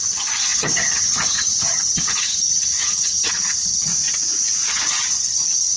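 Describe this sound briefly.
Steady high-pitched drone of insects, with scattered knocks, rustles and footsteps on gravel as camping gear bags are handled and packed.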